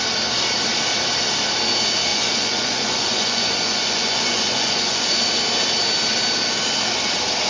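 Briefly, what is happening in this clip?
Woodworking machine running steadily as a cutting board in a sled is worked across it: a constant hiss with a thin high whine.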